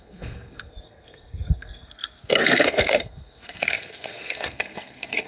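Loose stones crunching as they are shifted, with a few soft thumps and then one loud crunch about two and a half seconds in, followed by lighter rustling.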